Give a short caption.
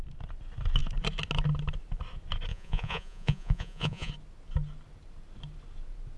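Outrigger motorboat's engine running at low speed, with a steady low throb, while sharp knocks and clatter sound over it.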